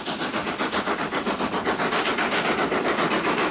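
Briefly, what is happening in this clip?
Steam locomotive hauling a train.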